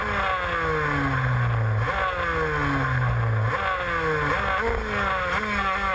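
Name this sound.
kart engine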